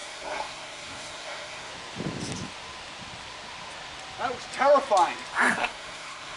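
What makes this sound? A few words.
voices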